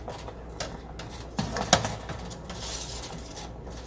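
A spoon stirring thick barbecue sauce in a large stainless steel stockpot, giving a few faint knocks and scrapes against the pot, the strongest about two seconds in.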